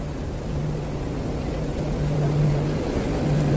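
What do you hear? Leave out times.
Indian Railways passenger train running along the track, heard at an open coach door.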